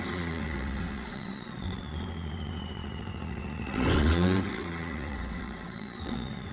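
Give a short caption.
1999 24-valve Cummins 5.9 diesel with a Fleece Cheetah turbo and 4-inch straight pipe, free-revving at idle. The turbo's loud whistle climbs and falls with each rev over the diesel exhaust. A slow rev.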